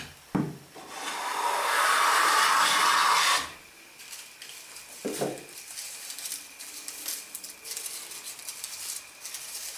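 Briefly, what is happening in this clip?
Homemade Japanese kanna hand plane shaving a wooden board: after a few sharp taps and one longer scraping stroke, a quiet stretch.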